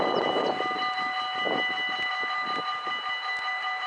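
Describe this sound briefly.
Level crossing warning bells ringing steadily, several held tones together, as the crossing's barriers come down ahead of a train.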